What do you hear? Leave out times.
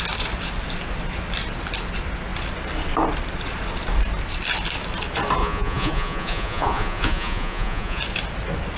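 Garlic cloves being peeled by hand over a small stainless-steel bowl. The papery skins crackle and rustle, with scattered light clicks and taps as cloves and skins are handled against the bowl and board.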